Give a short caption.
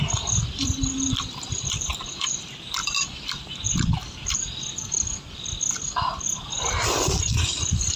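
Close-up chewing and biting of boiled pork and raw greens, with irregular crunches and wet mouth clicks. Underneath, crickets chirp in a steady, rapid, high pulse.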